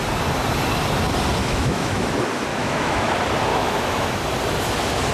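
Wind buffeting the microphone: a loud, steady rushing noise with an uneven rumble underneath.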